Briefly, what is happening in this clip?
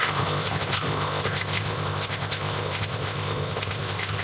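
Shop machinery running steadily, with wooden stakes clattering and knocking as they are handled and stacked.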